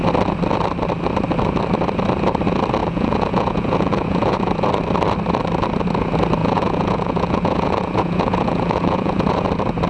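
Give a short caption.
Aeroprakt Foxbat light aircraft's engine and propeller running steadily in cruise flight, a constant drone with an even pitch.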